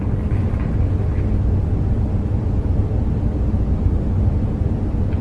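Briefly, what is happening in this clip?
A steady low hum of room background noise, with no clear sound of the liquid starch being poured.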